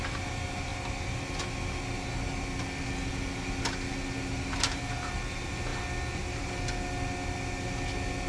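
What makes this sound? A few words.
cover plate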